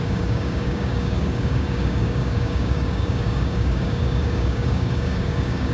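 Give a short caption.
Steady machinery drone, a low rumble with a faint constant hum-tone, unchanging throughout.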